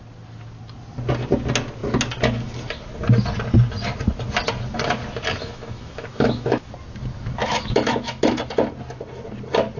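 Screwdriver working the terminal screws of a Blue Sea Systems ST Blade fuse block: irregular small clicks and scrapes as crimped fork terminals are slid under the screws and tightened down.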